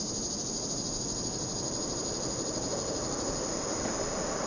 Melnice, Croatia - Sunday Melnice
AKG C414XLS - Blumlein